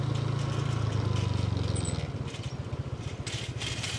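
Small motorbike engine running at low road speed with a steady low hum; about halfway through the note breaks into a quick, even putter. Bursts of hiss come near the end.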